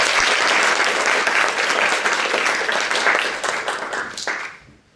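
Audience applauding: many hands clapping, steady at first, then thinning and dying away about five seconds in.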